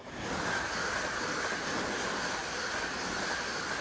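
Dutch NS electric passenger train passing close by at speed: a steady loud rush of wheels on rail and air that swells in at the start and holds as the carriages go past.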